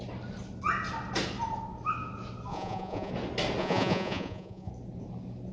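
A dog whining in about four short, high-pitched whimpers, the loudest about half a second in, followed by a brief noisy patch around three and a half seconds in.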